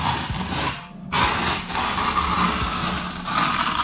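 A palm rubbing over skateboard grip tape, pressing the sheet down onto the deck: a rough sandpaper-like scraping in two long strokes, broken briefly about a second in.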